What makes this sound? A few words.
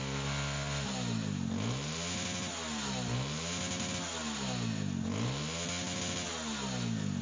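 motorcycle exhaust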